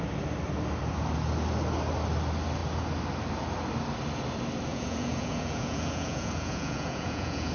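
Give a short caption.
Steady road traffic noise from busy roads, a continuous rush of passing vehicles.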